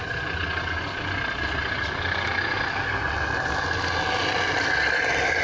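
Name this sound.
miniature train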